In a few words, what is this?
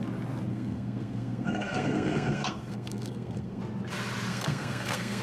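kimbap slicer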